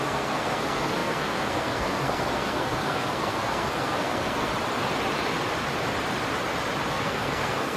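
Steady rushing of flowing river water: an even, unbroken noise with no distinct calls or knocks.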